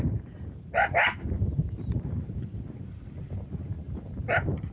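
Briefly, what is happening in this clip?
Jackals yipping: about a dozen short, sharp, high calls at irregular intervals, some in quick pairs, over a low rumble.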